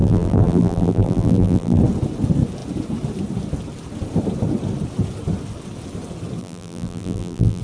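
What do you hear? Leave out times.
Thunderstorm: a steady rain hiss fades in.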